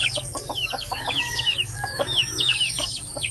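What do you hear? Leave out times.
Flock of chickens, laying hens, clucking and calling over a steady chorus of quick high chirps.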